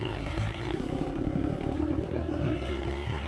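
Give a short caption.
Dirt bike engine running hard while riding, the revs rising and falling throughout.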